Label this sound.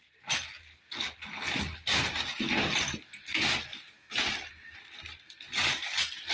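handling noise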